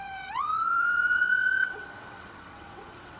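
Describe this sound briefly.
Ambulance sirens.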